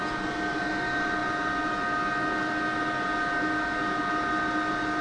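Homemade induction heater running under load with the twin fans of its water-cooling radiator: a steady electrical hum with several steady whining tones over an even fan hiss.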